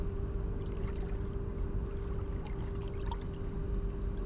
Plänterwald, Berlin, Germany - frog, november
river Spree with free overflowing waves, pale green frog jumps in front of my eyes, flops itself into square hole in concrete surface, after few moments she is out again, sitting, focusing on descended colorful microphone bubbles, after that she's gone ... crows, cement factory
8 November 2015, ~16:00